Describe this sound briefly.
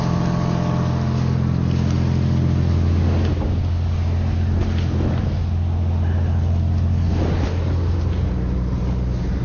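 Trawler's engine running steadily under way, with water along the hull.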